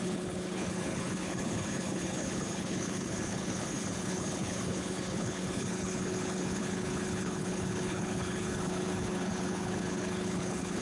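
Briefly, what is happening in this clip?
ASAP Beaver SS ultralight's two-stroke engine and propeller running steadily in flight, with a constant drone and a rush of wind noise.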